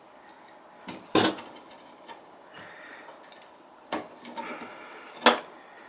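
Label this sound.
gun parts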